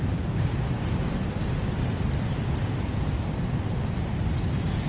St. Ninian's Isle, Shetland Islands, UK - The wind in the rushes on St. Ninian's Isle
This is the sound of the wind passing through rushes on top of St. Ninian's Isle. I was there walking with my friends Lisa and Kait, when I espied a big clump of rushes and instantly wanted to hear what it sounded like up close. I rushed over and buried my Naiant X-X omni-directionals deep into the leaves, then sat back and listened with my own ears to the lovely textures of those plants being stirred by the wind. It's hard to record the wind directly, but I like how you can hear it indirectly here, in the shuffle and abrading of thick green leaves moving together under its force. I love how the gusts - the swell and decay of the wind - are also somehow evident here in the way it is teasing the rushes. You can also hear in the recording some small drifts of conversation - more a sound than individual words - from Kait and Lisa, who were sat further up the hill from me, waiting for me. It was a beautiful Sunday evening, and there were sheep all around us.